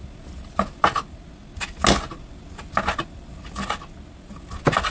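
Kitchen knife slicing through cooked turkey breast and knocking on a bamboo cutting board as each slice comes off: a series of short, sharp knocks about once a second, the loudest about two seconds in.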